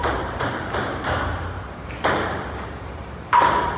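Table tennis rally: a ping-pong ball clicking sharply off the bats and the table, several quick hits with uneven gaps. The louder hits come about two seconds in and again near the end.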